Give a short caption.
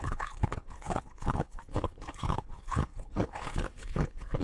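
Thin ice being bitten off a cube-patterned ice sheet and chewed: a dense, irregular run of sharp cracks and crunches.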